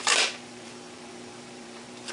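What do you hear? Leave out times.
Tarot deck being shuffled by hand: quick clusters of soft card flicks and slides.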